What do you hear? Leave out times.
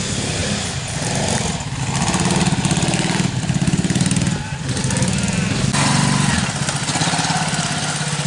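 Twin-shock trials motorcycle engines running at low speed, the revs rising and falling again and again as the throttle is worked over obstacles.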